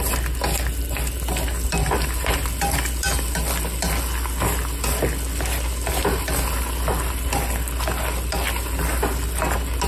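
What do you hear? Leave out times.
Sliced bitter melon and egg frying in a stone-coated wok, stirred and tossed with wooden chopsticks: a soft sizzle with frequent light clicks and taps of the chopsticks against the pan.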